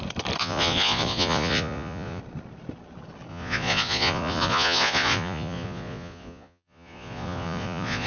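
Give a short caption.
Car tyre rolling over and crushing small plastic toys.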